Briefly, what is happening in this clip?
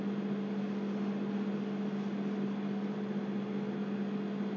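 Steady electrical hum with a constant hiss beneath it, unchanging throughout.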